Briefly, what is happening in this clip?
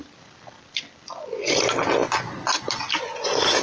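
Close-up eating sounds.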